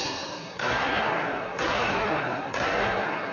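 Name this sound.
gavel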